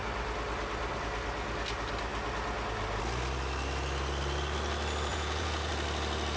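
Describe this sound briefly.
Caterpillar 977K track loader's diesel engine running, its pitch rising and falling several times as it is throttled up and down while the machine drives on its tracks.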